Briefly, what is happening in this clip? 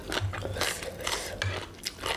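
Close-up chewing and crunching of green papaya salad (som tam) with noodles.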